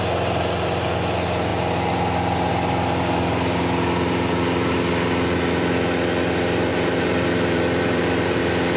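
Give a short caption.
Aircraft cabin noise on approach to landing: a steady engine drone with a hum of several steady tones.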